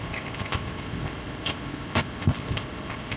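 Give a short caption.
Capacitors being desoldered from a refrigerator power supply board.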